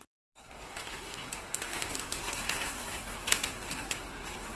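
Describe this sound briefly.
Plastic crinkling and rustling under hands, with scattered small crackles and clicks.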